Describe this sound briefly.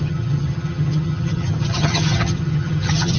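Spoon scraping and swishing around a steel saucepan, stirring dark chocolate syrup until the sugar melts, in short scrapes over a steady low hum.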